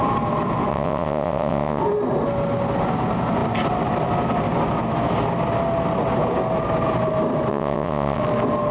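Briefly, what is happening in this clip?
Electric passenger train heard from inside the carriage: a steady running rumble with a whine of several tones that fall slowly in pitch as the train slows into a station, and a few faint clicks from the track.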